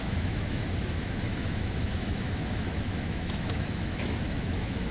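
Steady low rumble of an Airbus A380's Rolls-Royce Trent 900 engines and the airflow over the airframe, heard from inside the passenger cabin during the descent to land. A few faint high clicks sound over it.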